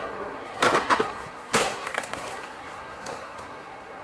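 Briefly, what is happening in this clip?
Hands working at a cardboard outboard-motor box and its plastic packing strap: rustling with several sharp snaps.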